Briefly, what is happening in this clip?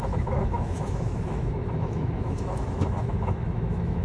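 Steady road and tyre rumble inside a 2019 Tesla Model 3 Long Range on the move, with short faint squeaks and creaks now and then from the upper control arm. The creaking is the sign of a worn upper control arm that is due for replacement.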